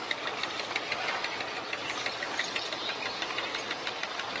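Komatsu turbo diesel engine of a large wooden rice cargo boat running steadily underway, a rapid, even clatter of engine firing.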